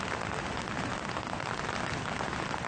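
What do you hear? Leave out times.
Steady rain falling, with many small sharp drop hits throughout.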